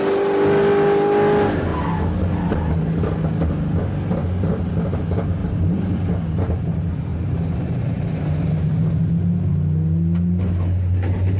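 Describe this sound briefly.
Drift-car tyres squealing in long, wavering glides over hard-revving engines, heard from inside the chasing car's cabin.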